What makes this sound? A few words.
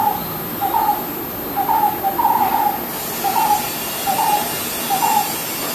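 animal call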